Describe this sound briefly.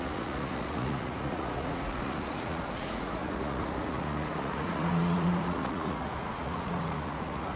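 Steady street and traffic noise around a tram at a stop.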